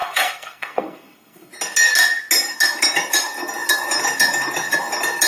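Metal teaspoon stirring coffee in a ceramic mug, clinking quickly and repeatedly against the sides so that the mug rings. A few light clinks come first, then steady stirring from about one and a half seconds in.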